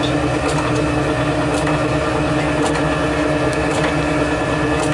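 A steady mechanical hum made of several steady tones, with faint sharp clicks about once a second.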